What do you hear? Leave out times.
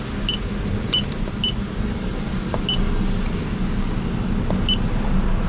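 Handheld OBD-II scan tool beeping as its buttons are pressed: about eight short, high beeps at uneven intervals while the menus are stepped through to read and clear ECU fault codes. A steady low hum runs underneath.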